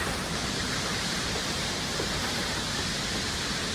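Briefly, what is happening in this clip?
Wooden carriages of the Puffing Billy narrow-gauge steam train rolling past over a timber trestle bridge: a steady rushing rumble with no distinct wheel clicks.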